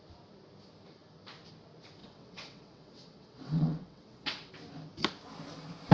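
Kitchen knife cutting a peeled pineapple on a cutting board: irregular slicing strokes and knocks of the blade on the board, sparse at first and more frequent from about three and a half seconds in, the loudest knock just before the end.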